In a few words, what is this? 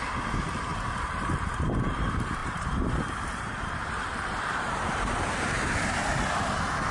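wind noise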